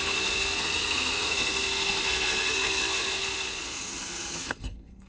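Power drill spinning a 5/32" cobalt bit into the steel of a rifle barrel through a dimpling jig's guide hole, cutting a set-screw dimple with the bit oiled; a steady whine that stops abruptly near the end.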